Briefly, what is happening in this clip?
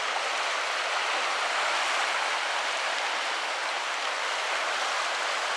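A rain-swollen creek in flood, its water rushing in a steady, even roar.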